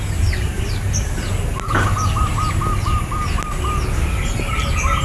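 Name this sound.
rooster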